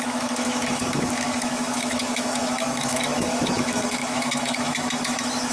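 Scattered light metallic clicks and taps from a steel linear-rail carriage and ball-screw assembly being handled, with a louder click near the end, over a steady machine hum.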